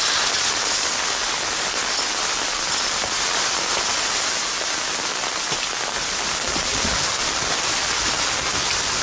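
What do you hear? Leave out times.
Heavy rain pouring steadily, a dense even hiss of rain on the ground and surfaces.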